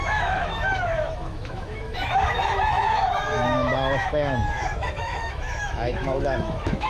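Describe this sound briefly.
Several gamefowl roosters crowing and clucking over one another without a break.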